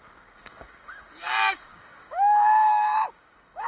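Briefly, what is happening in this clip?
Surf washing and foaming over shore rocks as a low, steady hiss.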